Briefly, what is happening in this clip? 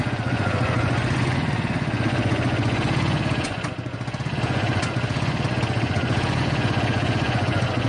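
1954 Ariel NH 350cc single-cylinder four-stroke motorcycle engine ticking over at idle with a steady beat.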